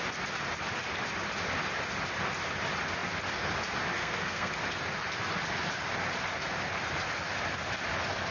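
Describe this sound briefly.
Heavy rain mixed with small hail coming down hard on a concrete patio: a dense, steady hiss of countless impacts.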